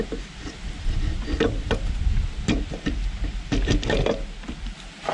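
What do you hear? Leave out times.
Irregular clicks, taps and light metal knocks as a rebuilt Lucas diesel injection pump is turned and worked onto its mounting studs against the engine, with its drive key being lined up with the shaft slot.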